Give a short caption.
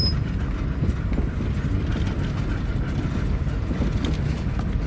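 Class C motorhome crawling along a rough dirt road, heard from inside the cab: a steady low engine and tyre rumble, with scattered knocks and rattles from the rig as it rides over the ruts.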